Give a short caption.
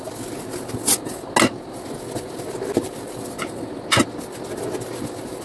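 Hands kneading a stiff dough on a granite countertop: a few sharp knocks and slaps at irregular intervals.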